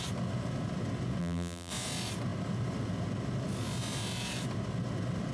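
Polishing machine motor running with a steady hum while a small metal watch part is pressed against the spinning buffing wheel in short strokes. Each stroke is a hiss lasting under a second, about every two seconds, three times.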